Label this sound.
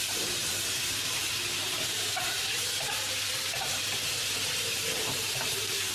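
frying food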